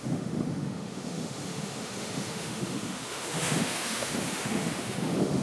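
Ocean surf washing in over the sand, with wind buffeting the microphone. A wave swishes in, loudest a little past the middle.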